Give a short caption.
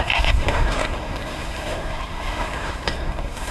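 Dry undergrowth and dead leaves rustling and crackling as someone pushes on foot up through thick brush, with branches scraping past.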